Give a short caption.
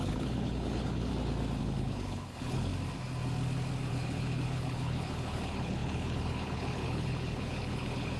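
Ram pickup's Cummins inline-six turbo-diesel running under load as it pulls and turns a gooseneck enclosed trailer. The engine note steps up and down with the throttle several times.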